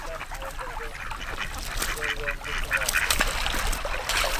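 A group of ducks quacking on the water in short, scattered calls.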